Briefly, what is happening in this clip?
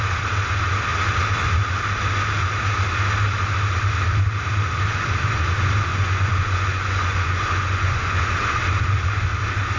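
Steady wind and road noise from a car cruising at highway speed, picked up by a car-mounted GoPro, with a constant low drone and no revving.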